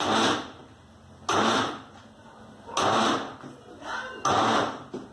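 Countertop electric blender run in short pulses, five bursts of about half a second each, roughly every second and a half, churning thin corn cake batter. It is pulsed only briefly to stir in baking powder, which must not be blended long.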